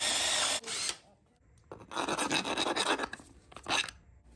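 Cordless drill boring holes through a metal wheel rim. It runs steadily until about a second in, stops, then grinds again in a rougher, stuttering stretch from about two to four seconds in.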